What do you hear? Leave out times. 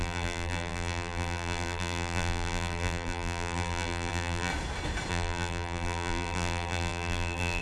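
Freight train of covered hopper wagons rolling past with a steady, loud rumble of wheels on rail.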